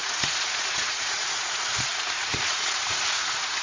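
Rice and peas frying in oil in a hot wok, a steady sizzle, while they are stirred with a metal spoon. There are a few low knocks as the stirring strikes the pan.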